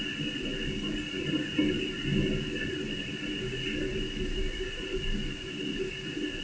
Crane Boom, Zombie Trail, Missouri, USA - Crane Boom
Contact mic attached to a metal lattice boom of a crane abandoned in the woods. The boom is approximately 30 feet long partially suspended above ground. Trees and other plants grow up through the lattice. The wind blows branches and leaves across the boom.